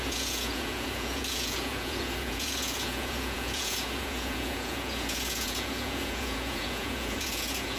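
Volvo D13 inline six-cylinder turbo diesel idling steadily, heard close up in the engine bay, with a short hiss about once a second.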